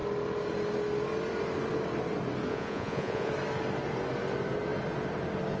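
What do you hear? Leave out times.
Road traffic: cars and a motor scooter pulling away across a railway level crossing, with a steady hum throughout.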